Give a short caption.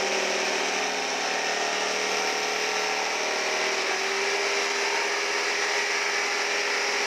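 Corded jigsaw cutting through a plywood panel, its motor whining steadily as the blade saws.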